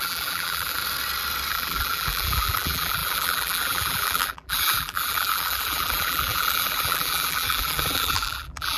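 Remote-control model Swaraj 855 tractor's electric motor and upgraded gearbox whirring steadily as it drives, the sound dropping out briefly twice.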